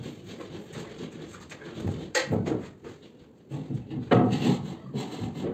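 Handling noise from work on a gypsum ceiling frame: rustling, with two louder knocking, scraping sounds about two and four seconds in.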